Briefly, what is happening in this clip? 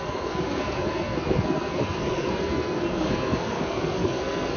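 Jet aircraft noise: a steady rushing roar with a constant high whine, with irregular low rumbling from wind on the microphone.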